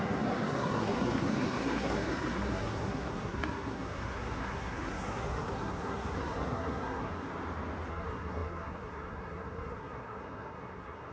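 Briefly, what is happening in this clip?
Road traffic passing by.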